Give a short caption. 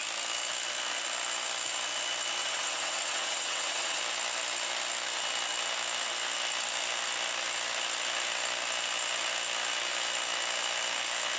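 Hilti TE 14 rotary hammer drilling into granite with a carbide bit: a short burst, a brief stop.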